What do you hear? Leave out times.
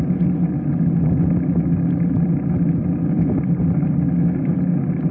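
Steady, muffled rumble of a bicycle rolling over block paving and tarmac, picked up by a camera mounted on the bike.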